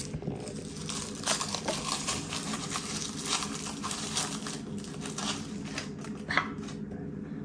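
Crinkly wrapping of an L.O.L. Surprise! blind packet being unwrapped by hand: a dense run of small crackles, thickest in the middle and thinning toward the end.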